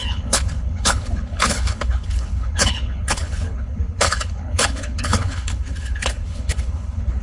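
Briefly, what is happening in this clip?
Chickens clucking, with sharp irregular clicks and knocks scattered throughout and a steady low rumble underneath.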